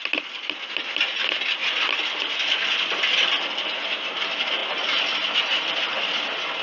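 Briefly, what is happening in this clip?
Handling noise from a camera being carried on foot: a quick run of sharp clicks.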